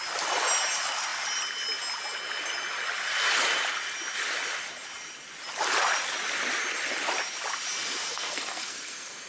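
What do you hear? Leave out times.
Sea waves washing in and out in slow swells, about five of them.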